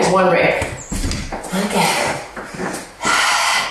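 A woman breathing hard during plank knee tucks: a few words at the start, then short puffs of breath and one longer forceful exhale near the end.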